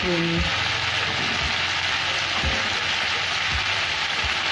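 Chopped cabbage, capsicum and tomato frying in oil on a high flame, a steady sizzling hiss, with a few soft low knocks.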